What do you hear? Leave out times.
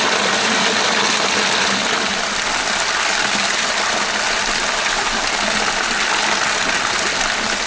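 Steady rush and trickle of flowing river water.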